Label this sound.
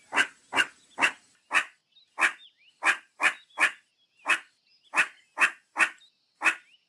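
meerkat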